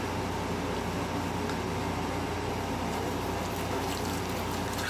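Steady motor hum with a rushing noise, and a few faint scrapes of a utensil in a stainless steel bowl as cassava batter is mixed, the clearest one just before the end.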